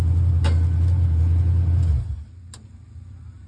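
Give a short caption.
Dirt-track race car engine idling steadily.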